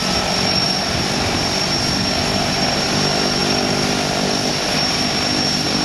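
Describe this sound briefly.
De Havilland Canada DHC-6 Twin Otter's two Pratt & Whitney Canada PT6A turboprop engines idling after start-up: a steady high turbine whine over the lower drone of the slowly turning propellers.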